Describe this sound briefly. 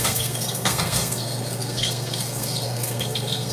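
Steady low hum in a home kitchen.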